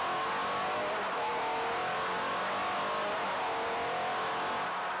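Sports car engine running hard in third gear, heard from inside the cabin. Its pitch rises and dips slowly with the throttle.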